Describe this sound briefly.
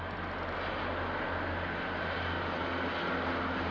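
UH-60 Black Hawk helicopters flying past in formation: a steady rotor and engine sound that grows gradually louder.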